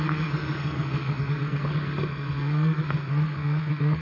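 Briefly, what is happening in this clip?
800cc two-stroke snowmobile engine running under way, holding a fairly steady pitch with wind and track rush, heard from on the sled; it grows gradually quieter.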